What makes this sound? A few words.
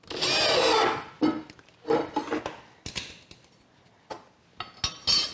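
cordless drill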